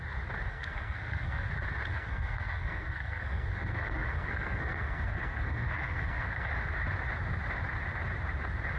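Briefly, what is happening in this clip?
Skis sliding and scraping over packed snow, with wind rushing over the microphone: a steady hiss over a low rumble.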